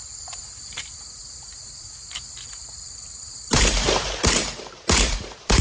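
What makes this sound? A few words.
shotgun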